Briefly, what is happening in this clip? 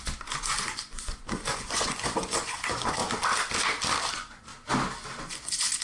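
A sealed box of Upper Deck hockey cards being unwrapped: plastic shrink-wrap tearing and crinkling, the cardboard box handled and opened, and foil card packs rustling as they are lifted out.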